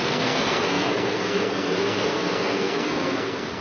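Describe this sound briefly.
Several demolition derby cars' engines running and revving at once, their pitches rising and falling over a continuous din.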